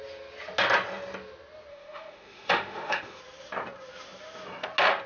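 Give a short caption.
Pine boards knocking and clattering on a wooden workbench as they are set down and shifted into place: a handful of separate knocks.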